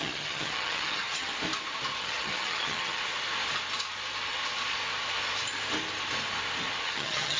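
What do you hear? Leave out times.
Bottle filling line running: a steady machine hiss over a low motor hum, with scattered clicks of small amber glass bottles knocking against each other and the steel guides.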